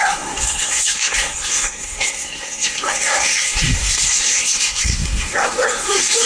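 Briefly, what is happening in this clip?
Black plastic mulch film rustling and crackling as it unrolls from the roll of a hand-pulled mulch-laying machine rolling over the soil, with scattered low bumps and a few short calls.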